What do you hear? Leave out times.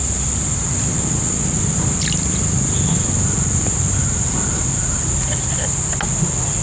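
Insects droning steadily in a high, even buzz.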